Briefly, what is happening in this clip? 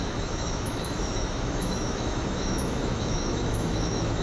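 Night insect chorus of crickets chirping in pulses over a steady hiss.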